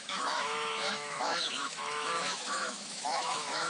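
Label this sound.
goose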